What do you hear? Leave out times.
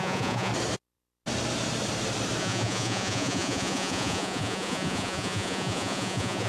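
Steady mechanical drone with a low hum under an even wash of background noise.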